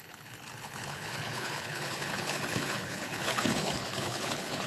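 A 00 gauge model train pulling away and running along the track. The locomotive's small electric motor and gears whir and the wheels run on the rails with faint clicks. The sound builds up over the first second as the train gets going, then holds steady.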